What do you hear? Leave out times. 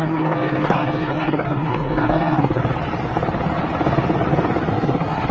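UH-60 Black Hawk helicopter flying overhead: steady, fast chop of the rotor blades over the twin-turbine engine noise.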